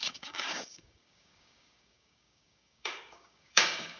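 Rustling, scraping noise of something being handled or crunched for about a second, then near silence. After that come two sudden scraping crashes close together near the end, the second the loudest, each dying away quickly.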